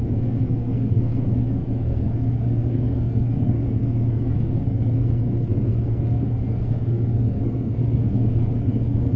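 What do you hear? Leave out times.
Combine harvester shelling corn, heard from inside the cab: a steady low drone of the engine and threshing machinery, unchanging throughout.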